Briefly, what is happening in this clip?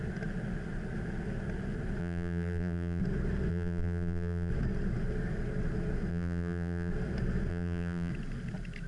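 Car engine and tyre noise heard from inside the cabin while driving, a steady low rumble.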